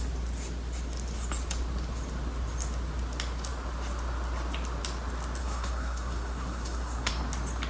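Kitten licking and lapping food off a plate: faint, irregular wet clicks several times a second, over a low steady hum.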